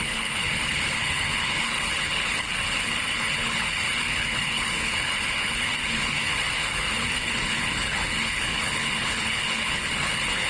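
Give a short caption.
Offshore performance powerboat running at speed through choppy water: a steady engine drone under a loud rush of wind and water on the microphone.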